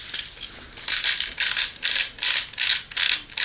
Sound effects > Objects / House appliances
Airsoft MP5 Mag charging the spring feeder - NT5 Split mono
Reminder to never point anything gun like (toy or not) at people. If you know it's empty, if you know it's safe, please still practice good gun handling and respect. Subject : A electric airsoft MP5. Date YMD : 2026 January 23 Location : France Indoors. Rode NT5 omni (Near the trigger/motor Left) NT5 Cardioid (Overhead). Weather : Processing : Trimmed and normalised in Audacity. Notes : Tips : There were 4 mics (NT5 Overhead, NT5 Motor/trigger, DJi MIC 3 trigger/motor, Dji Mic 3 barrel exit). No stereo pair really, but two recordings are grouped as a mono pair for safe-keeping and timing/sync. I suggest you mess with splitting /mixing them to mono recordings. If you know it's empty, if you know it's safe, please still practice good gun handling and respect.
Rode, spring, Airsoft, NT5, MP5, FR-AV2, Mag, Charging, Tascam, Air-soft, rotating, Mono